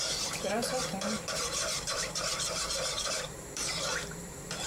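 A spoon stirring sour cream and ketchup in a bowl, scraping round and round against it, with one sharp clink a little under four seconds in.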